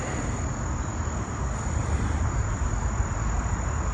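Steady high-pitched chirring of crickets or similar insects in the grass, one unbroken tone, with a low rumble on the microphone beneath it.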